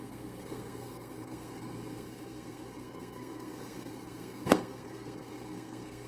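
Steady hum and hiss from the lit glassworking bench torch and its shop setup, with one sharp pop about four and a half seconds in as a hand-held torch is lit.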